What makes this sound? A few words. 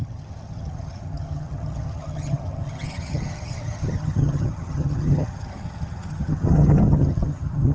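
wind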